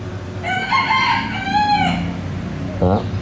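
A rooster crowing once: a single call lasting about a second and a half, starting just under a second in, rising, held, then falling away at the end.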